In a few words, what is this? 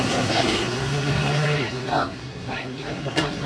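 chatter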